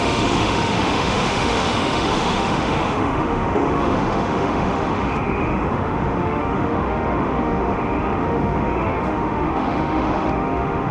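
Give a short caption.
Diesel engine of a Mercedes-Benz-chassis Marcopolo Paradiso 1800 DD double-decker coach running among other buses.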